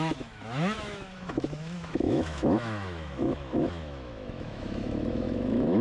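Dirt bike engine on a motocross track, revving hard and being blipped on and off the throttle. Its pitch falls away for about two seconds as the bike goes up and over a jump, then rises sharply near the end as the throttle is opened again.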